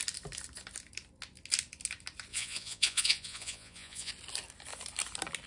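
Foil wrapper of a Pokémon card booster pack crinkling as it is handled, in a run of quick crackly rustles.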